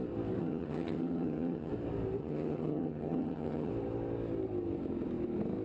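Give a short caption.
Honda CR250 two-stroke single-cylinder dirt bike engine revving up and down continually as it is ridden along a trail, the pitch rising and falling with each twist of the throttle and change of gear.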